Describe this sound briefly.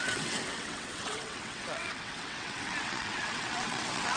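Small sea waves breaking and washing up on a sandy beach, a steady rush of surf.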